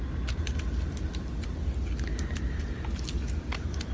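A string of faint, irregular small clicks and taps as a matte cream lipstick's tube and cap are handled and worked open, over a steady low hum.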